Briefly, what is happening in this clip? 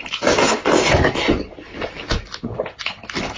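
Close-up eating sounds.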